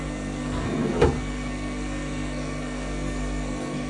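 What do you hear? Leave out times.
2010 Enshu E130 vertical machining center running.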